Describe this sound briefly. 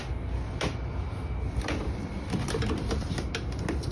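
Candy wrapper crinkling and crackling as it is batted and handled on the floor.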